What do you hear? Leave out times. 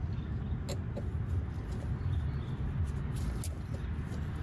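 A few sharp metallic clicks as a hex key works the bolts at the hub of an aftermarket steering wheel, over a steady low rumble.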